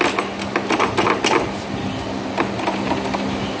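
Metal clicks and knocks from a Makita chisel mortiser and its homemade sliding clamp carriage as they are pressed and worked by hand to test how tightly the clamp holds. The knocks come thickest in the first second and a half, over a steady low hum.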